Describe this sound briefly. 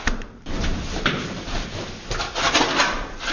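A door being handled: irregular knocks and clicks with scraping and rattling between them.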